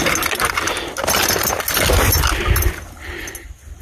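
Footsteps and rustling on a log bridge through brush, with light metallic jingling and clicks of hiking gear. It goes much quieter after about three seconds.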